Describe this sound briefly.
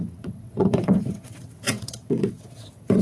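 Irregular scraping and knocking of hand tools working at the old saw's handle screw.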